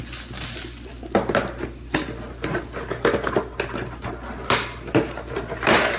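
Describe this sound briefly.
Plastic shrink wrap being torn and crinkled off a cardboard trading-card box, and the box being opened by hand.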